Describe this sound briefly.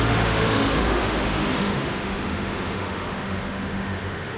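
City street traffic: cars and motorcycles passing on a road.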